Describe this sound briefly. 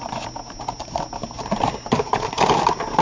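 Cardboard phone box and its plastic insert being handled and pried up by hand: irregular taps, knocks and rustling.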